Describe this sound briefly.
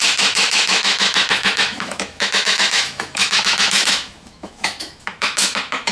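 Hand saw cutting through wooden dowels between a wheel's wooden felloes and its steel clinch rim.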